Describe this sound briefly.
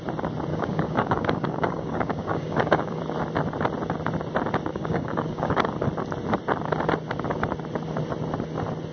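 Small motorboat's outboard motor running steadily at speed, a constant low hum under water rushing and splashing past the hull, with wind gusting on the microphone.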